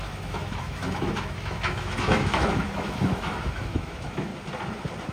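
Diesel engine of heavy earthmoving machinery running steadily, with loose stone clattering and knocking in irregular bursts.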